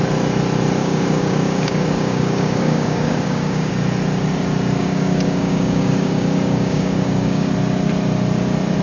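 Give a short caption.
A small engine running steadily at a constant speed, an even drone that holds one pitch throughout.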